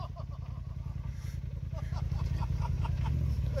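Side-by-side UTV engine running with a low rumble, its revs and loudness rising near the end as throttle is applied.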